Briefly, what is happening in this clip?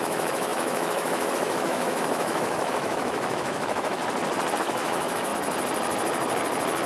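Helicopter engine and rotor running loud and steady.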